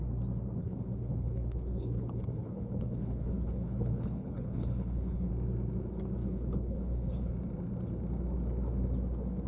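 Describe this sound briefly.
A steady low mechanical hum, with faint scattered clicks of cats crunching dry kibble.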